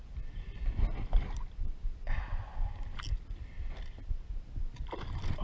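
Splashing and gurgling water from a hooked bass thrashing at the surface as it is reeled in to the boat, with the spinning reel being wound and a few knocks from handling the rod. A steady low rumble runs underneath.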